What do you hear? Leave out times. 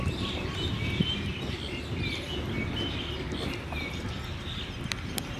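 Chickens clucking and small birds chirping over a steady low background rumble.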